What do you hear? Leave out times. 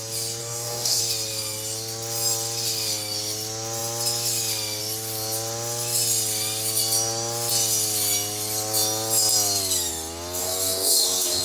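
Brush cutter's small engine running at high revs, its pitch wavering as it cuts.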